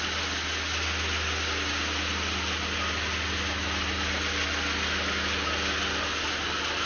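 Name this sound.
machinery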